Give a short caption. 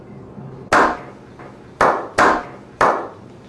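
A slow clap by a small group of men.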